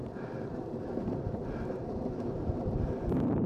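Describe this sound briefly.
Skateboard wheels rolling fast over rough asphalt, a steady gritty rumble mixed with wind buffeting the microphone.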